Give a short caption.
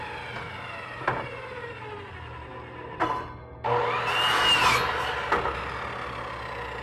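Electric miter saw cutting wooden deck balusters, three cuts.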